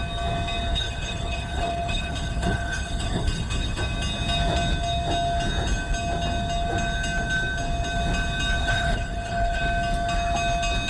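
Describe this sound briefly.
Narrow-gauge K-36 steam locomotive No. 481 moving slowly through the yard: a steady low rumble with several constant high, thin tones over it.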